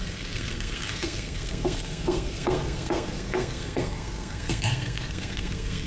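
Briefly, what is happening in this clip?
Wooden spatula stirring and folding thick, sticky ube biko (glutinous rice cooked in coconut cream) in a pot over heat, with a steady soft sizzle from the cooking rice.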